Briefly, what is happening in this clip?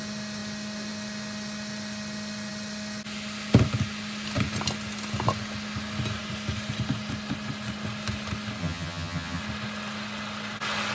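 Chicken wings simmering in soy glaze sauce in a frying pan, the sauce bubbling and hissing over a steady low hum.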